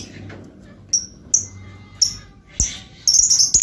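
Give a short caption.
Lovebird singing in bursts of shrill, high chirps.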